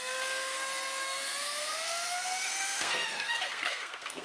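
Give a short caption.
3D-printed electric supercharger spinning up on its electric motor.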